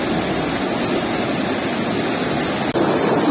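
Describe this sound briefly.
Rushing mountain stream running fast over rocks.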